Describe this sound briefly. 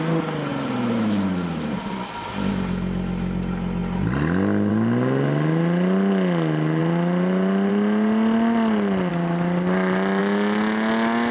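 Jaguar F-Type S's supercharged 3.0-litre V6 heard at the exhaust while driving.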